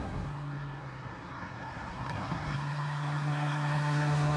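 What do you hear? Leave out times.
2008 Chevrolet 3500 Girardin mini school bus on the move.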